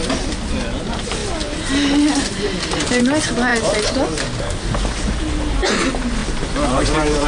A walk through the city - A walk through the city The Hague (part 7)
13 January